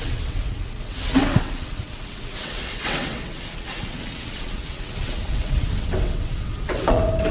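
Rustling and scuffing of straw bedding with handling noise on a body-worn GoPro, a few short knocks, and two brief squeaks, one about a second in and one near the end.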